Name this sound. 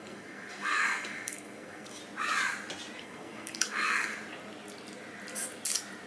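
crow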